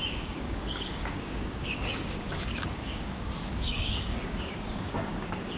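Small birds chirping in short, high calls, several times a second or so apart, over a steady low rumble, with a few scattered light taps.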